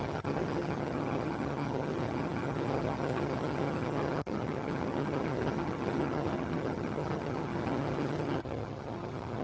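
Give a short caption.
Electric chili-pepper mill grinding dried red chilies into chili flakes.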